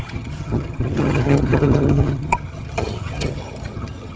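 Wind rumbling on the microphone over the wash of paddling from an aluminum canoe, with one sharp metallic clink about two and a half seconds in.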